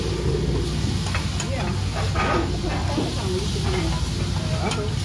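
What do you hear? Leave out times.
Chicken breasts and scallops sizzling steadily as they sear on a hot flat-top hibachi griddle, with a few scattered sharp taps.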